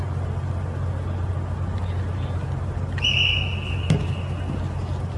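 A referee's whistle blown once as a single steady blast about three seconds in, then fading, followed a moment later by a sharp knock, the football being kicked. A steady low hum runs underneath.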